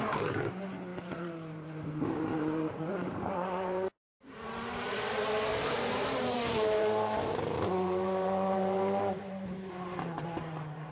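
Skoda Fabia WRC rally car's turbocharged four-cylinder engine at full throttle, revs climbing and dropping again with each upshift. It comes in separate passes joined by cuts, with a brief break in the sound about four seconds in.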